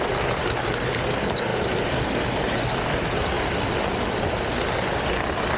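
Model train running along its track, heard from a camera car riding in the train: a steady rolling rumble of wheels on rail with the drone of its motor.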